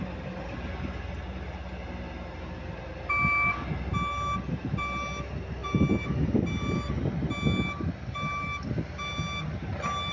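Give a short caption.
Diesel engines of a hydraulic excavator and a dump truck running steadily, with knocks and clanks as soil and rock go into the truck's steel bed in the first part.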